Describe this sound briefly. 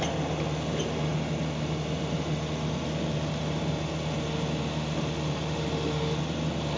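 Takeuchi TL120 compact track loader's diesel engine running steadily under load as the machine drives and pivots on its rubber tracks over gravel.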